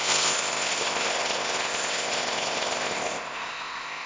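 Jackhammer breaking up a floor, rattling steadily and then dropping noticeably in level a little over three seconds in.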